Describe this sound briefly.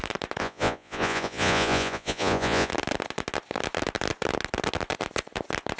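A 1000-shot firecracker string (a "1000 wala" ladi) going off as it burns along the ground: a rapid, unbroken rattle of small bangs.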